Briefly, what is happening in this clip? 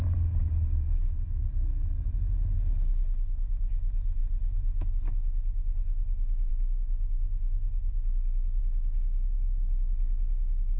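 ATV engine running while driving over a dirt track, a loud low rumble.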